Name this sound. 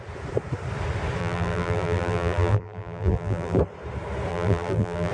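jet airliner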